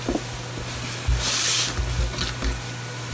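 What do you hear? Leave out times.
Kitchen handling sounds as boiled komatsuna is set down on a cutting board.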